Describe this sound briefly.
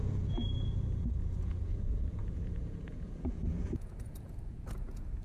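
Keys jangling on a key ring as the ignition key of an off-road motorcycle is handled, with clicks from the fuel tap and switch being worked.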